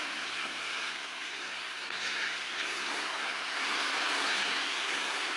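Small Baltic Sea waves washing on the shore: a steady rushing hiss that swells and eases slightly.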